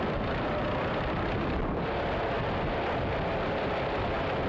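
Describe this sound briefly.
Go-kart running at speed, heard from a camera mounted on the kart: a loud, steady rush of wind on the microphone mixed with the kart's engine.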